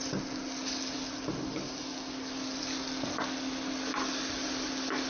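Sliced onions sizzling steadily in a hot cast iron skillet; the sizzle starts just after they drop in. A utensil stirring them taps and scrapes against the pan several times, and a faint steady low hum runs underneath.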